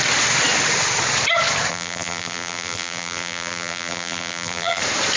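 Motorcycle engines running at low revs while the bikes wade through floodwater, over a steady wash of water noise. Two short, sharp calls stand out, about one and a half seconds in and again near the end.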